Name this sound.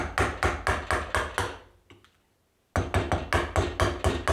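chisel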